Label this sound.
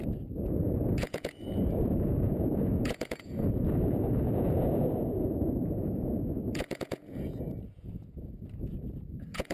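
submachine gun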